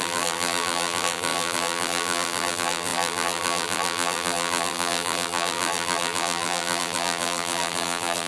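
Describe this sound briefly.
Stationary diesel engine running steadily with a fast, even knock, belt-driving a rice huller that is hulling paddy as it is fed in.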